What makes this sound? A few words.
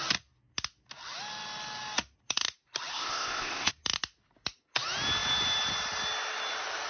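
cordless drill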